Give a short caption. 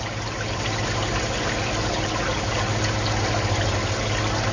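Aquarium water trickling steadily, most likely a filter's return flow, over a steady low hum.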